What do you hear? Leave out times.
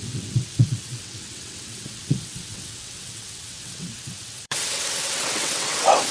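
Scattered dull low thumps against the microphone.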